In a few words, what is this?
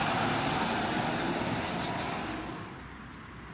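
bus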